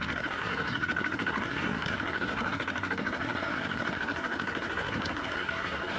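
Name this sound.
tractor engine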